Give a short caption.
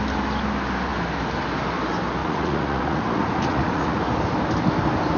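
Road traffic.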